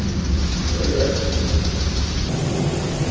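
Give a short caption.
Steady low rumble and hum of a busy indoor arcade hall, with faint voices in the background.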